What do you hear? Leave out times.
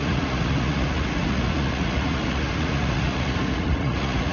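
Enshu Railway 2001F electric train rolling slowly past, a steady running hum.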